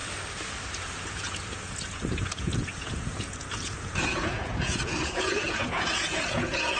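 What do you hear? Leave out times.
Milk pouring in a steady stream into a large metal pot of hot tomato purée and ghee.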